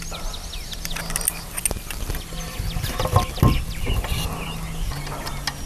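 Small clicks and light scraping of a metal screw, bracket and safety ring arm being lined up and turned by hand, with a sharper click about a second in and a louder one near three and a half seconds in, over a low steady hum.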